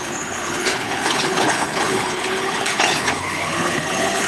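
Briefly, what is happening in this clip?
Automated side-loader garbage truck.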